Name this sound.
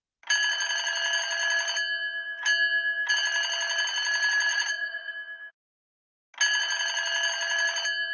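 bell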